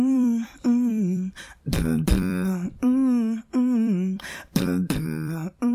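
A man beatboxing: short wordless sung phrases, one roughly every second, with sharp kick- and snare-like mouth hits between some of them.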